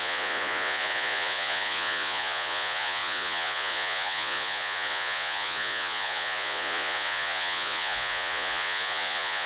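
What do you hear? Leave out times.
Pressure washer's high-pressure water jet blasting porcelain patio slabs, a loud steady hiss of spray on stone.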